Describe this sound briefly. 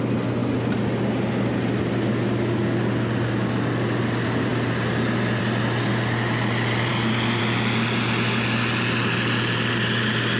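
Case IH 2366 rotary combine running in the field as it passes close by.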